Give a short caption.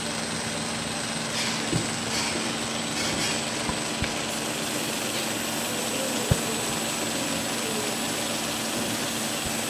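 Belt grinder running steadily with a sanding belt over a contact wheel: a whirring hiss with a thin high whine and a low hum.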